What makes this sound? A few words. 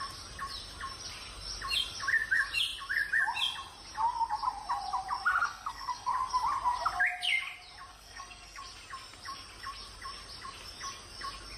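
birds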